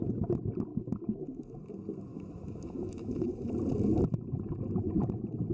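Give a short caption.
Muffled underwater rumble and gurgling of water moving against a camera held underwater, with scattered clicks and a few brief bursts of higher hiss.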